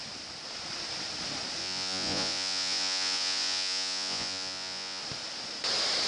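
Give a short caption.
Wind and surf hissing unevenly.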